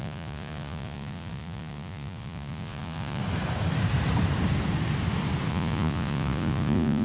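Ocean surf: a steady rush of breaking waves and moving water that swells louder about halfway through.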